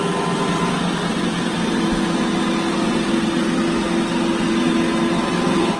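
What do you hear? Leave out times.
iRobot Roomba i7+ robot vacuum running as it drives across a tile floor to its base, a steady mechanical hum.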